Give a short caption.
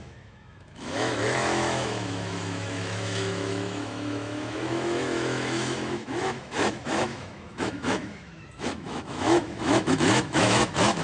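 Monster truck engine running hard, revving up and falling back in repeated short surges, with a few moments where the sound breaks off abruptly.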